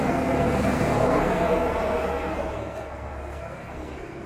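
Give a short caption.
A motor vehicle passing by.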